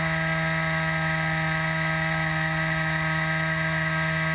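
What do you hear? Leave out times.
O.S. 55 AX two-stroke glow engine of a World Models Ultimate 40S model plane running steadily in flight, heard close up from the airframe.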